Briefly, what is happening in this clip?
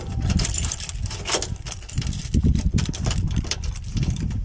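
A bunch of keys jangling as a key is worked in the cylinder of a steel gate door's mortise lock.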